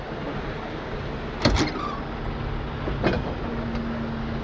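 Heavy rotator wrecker's diesel engine running, with two sharp clunks about a second and a half apart as the truck's winch control-panel compartment is opened. Near the end a steady whine joins in.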